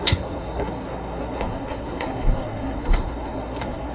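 Glass lid of a Crock-Pot slow cooker set onto the pot with a sharp clink a moment in, followed by a few lighter clicks and soft knocks of handling. A steady background noise runs under it.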